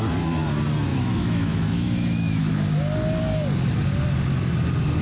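Dirt bike engines running steadily. An air horn cuts off just as it begins.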